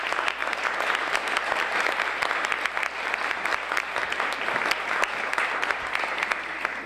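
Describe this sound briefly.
Audience applauding.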